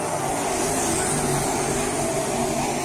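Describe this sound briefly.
A field of crate-engine dirt late model race cars running at speed around the oval, a steady mixed engine drone.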